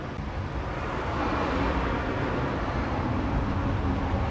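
Outdoor traffic noise: a steady rushing rumble of passing road traffic that swells about a second in and stays up.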